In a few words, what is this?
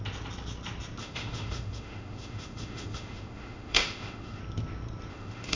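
pencil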